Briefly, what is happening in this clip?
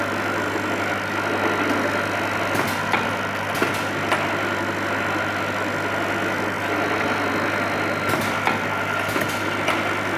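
Automatic tapping machine with indexing table and vibrating linear feeder running: a steady low hum and buzz.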